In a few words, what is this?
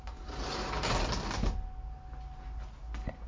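sliding door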